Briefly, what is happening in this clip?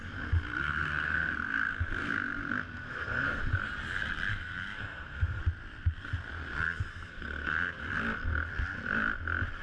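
450-class motocross bike engine being ridden hard, its pitch rising and falling again and again as the rider revs and shifts through the turns. Frequent short knocks come through over the engine.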